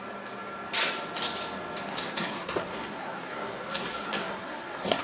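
Computer keyboard being typed on: irregular clicking of keystrokes, starting about a second in, over a faint steady high-pitched tone.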